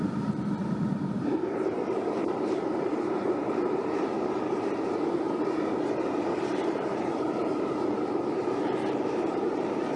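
Propane-fired foundry furnace burner running with a steady rushing noise, heating a crucible of bronze to melting. The noise grows stronger about one and a half seconds in.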